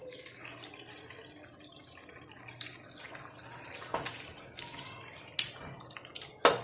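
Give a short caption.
Wooden spoon stirring a thick, wet onion sauce in a pot as beaten eggs are poured in a little at a time, with wet sloppy liquid sounds.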